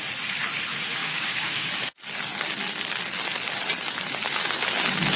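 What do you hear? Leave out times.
Heavy monsoon rain falling steadily on flooded ground, an even, dense hiss.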